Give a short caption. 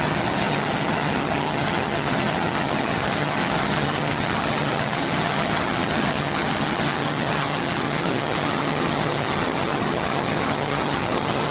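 Rain-swollen creek rushing down a run of small cascades over rock slabs: a steady, even rush of white water.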